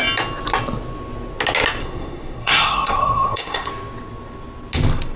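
Gas stove being switched on: a series of sharp clicks and metal clinks, with a steady thin high tone held for about two seconds in the middle.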